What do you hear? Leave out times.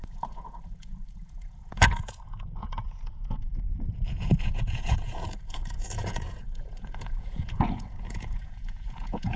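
Underwater recording of a speared cuttlefish being handled.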